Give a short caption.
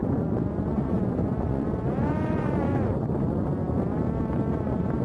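Parrot Disco fixed-wing drone's electric motor and propeller buzzing in flight, heard from the onboard camera.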